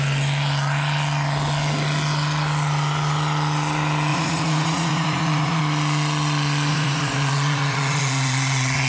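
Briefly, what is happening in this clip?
Diesel engine of a 10,000 lb modified-class pulling tractor running at full throttle as it drags a weight-transfer sled, throwing black smoke. The engine holds a steady pitch under load.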